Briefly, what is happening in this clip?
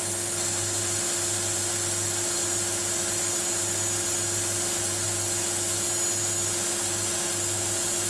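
Weiler Matador lathe running at 1800 rpm while a carbide insert takes a light turning cut in the gear blank, throwing stringy chips.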